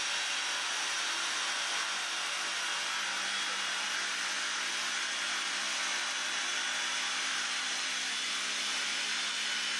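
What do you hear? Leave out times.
Radio-controlled helicopter with lit rotor blades spinning up.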